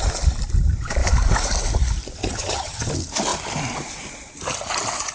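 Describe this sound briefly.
Water splashing and sloshing at the side of a kayak as a just-caught speckled trout is brought in and handled.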